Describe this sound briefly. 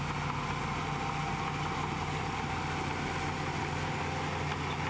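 Shantui crawler bulldozer's diesel engine running steadily as the dozer pushes soil with its blade.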